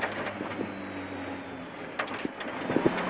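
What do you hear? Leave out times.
Rally car's engine running steadily, heard from inside the cabin over a constant rush of tyre and road noise, with scattered sharp clicks of stones striking the car's underside.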